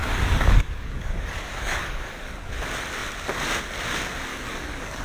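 Wind buffeting the microphone: a heavy low rumble for the first second, then a steady rushing that swells and fades.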